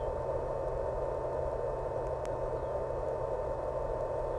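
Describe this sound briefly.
Steady radio static hiss with a constant single tone running underneath, unchanging throughout, from the analogue wireless video link's audio channel.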